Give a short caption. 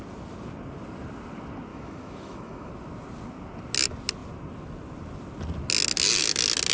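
A steady wash of water and wind.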